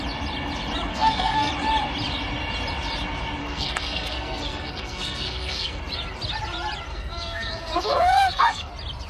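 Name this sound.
rooster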